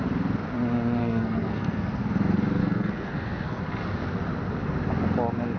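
Motorcycle engine running in city traffic, with other motorcycles and vehicles around. A voice speaks briefly near the end.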